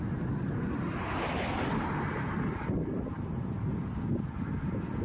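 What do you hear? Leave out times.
Wind buffeting the microphone of a bicycle-mounted camera while riding, with the rumble of the tyres on asphalt.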